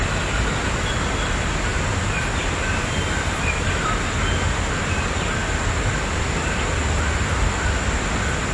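Outdoor nature ambience: a steady hiss over a low wind rumble, with a constant thin high insect drone and faint, short bird chirps scattered through it.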